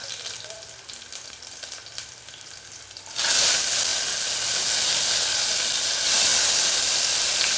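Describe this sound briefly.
Tomato pieces dropped into hot mustard oil with garlic and dried chillies, sizzling in the pan.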